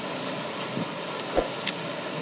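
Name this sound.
smartphone handling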